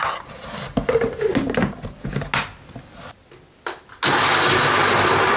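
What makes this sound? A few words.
blender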